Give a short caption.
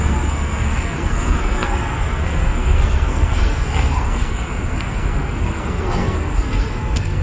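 City road traffic: cars passing on a nearby street with a steady low rumble, and a thin steady high whine running under it.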